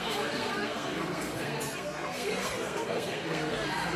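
Indistinct background chatter of several people talking at once, with no single voice standing out.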